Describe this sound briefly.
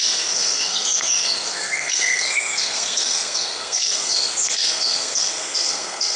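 Woodland birds singing together: a busy dawn-chorus-like mix of short high chirps, whistles and trills from several birds, overlapping without a pause.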